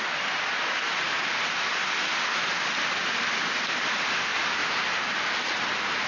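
Wind gusting through the tops of pine trees: a steady rushing hiss that swells slightly in the middle and then eases.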